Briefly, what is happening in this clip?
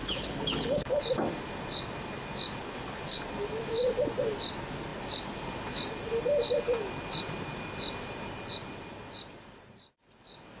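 Natural bush ambience: birds chirping and twittering over a steady background hiss.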